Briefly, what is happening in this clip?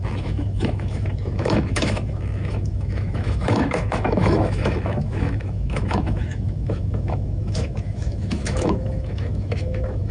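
Scattered clicks and knocks of a Cadillac CTS's plastic windshield cowl panel being handled and pressed into place.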